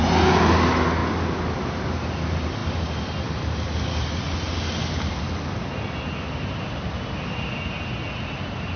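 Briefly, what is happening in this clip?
Road traffic on a wide street.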